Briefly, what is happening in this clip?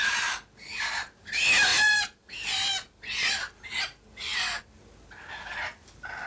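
A hen squawking and clucking while it is handed over and held, in a run of about ten loud calls.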